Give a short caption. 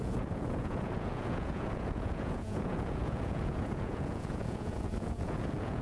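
DJI Phantom 2 quadcopter's motors and propellers heard from on board: a loud, steady buzzing drone with a low hum, mixed with wind rushing over the microphone.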